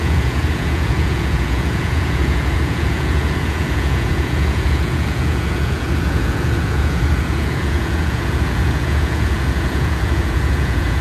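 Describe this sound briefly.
Diesel railcar train standing at the platform with its engines idling, a steady low hum.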